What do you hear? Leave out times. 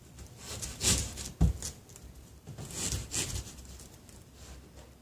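Kitchen knife slicing down through an onion on a plastic cutting board: three or four short groups of crisp, crunchy cuts.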